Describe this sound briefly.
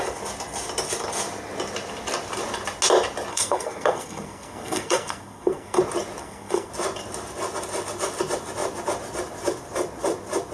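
Hand reassembly of a milling machine's one-shot lube oil pump: small metallic clicks, knocks and scrapes as a screwdriver turns the screws of the reservoir lid.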